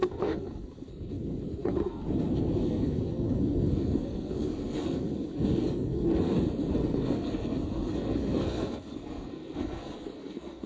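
Steady rumbling noise of a snowboard sliding and scraping over packed snow, mixed with wind buffeting the action camera's microphone, with two brief sharp sounds in the first two seconds.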